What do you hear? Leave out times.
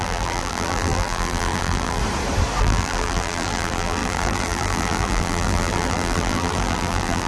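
Steady rushing noise of a tall fountain jet falling into a pond, with an uneven low rumble underneath.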